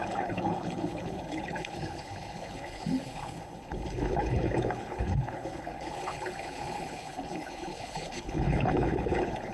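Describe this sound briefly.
Scuba regulator breathing heard underwater.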